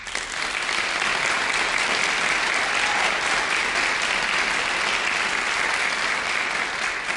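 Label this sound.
applause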